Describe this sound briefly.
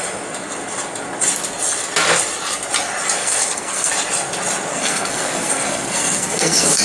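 Metal spoon stirring and scraping around a stainless steel saucepan of butter, sugar and water heating on the stove.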